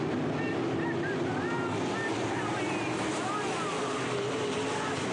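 A field of dirt-track modified race cars running laps at racing speed, their engines a loud, steady, overlapping drone as the cars pass the grandstand.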